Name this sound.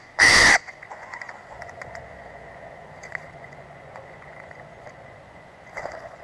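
jay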